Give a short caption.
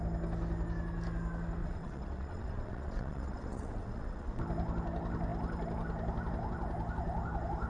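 Emergency vehicle sirens over the low rumble of vehicle engines.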